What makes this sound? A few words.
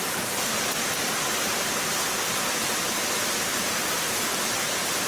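water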